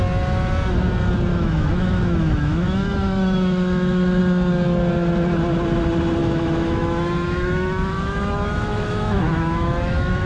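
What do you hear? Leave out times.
1995 Aprilia RS250's two-stroke V-twin engine at racing speed.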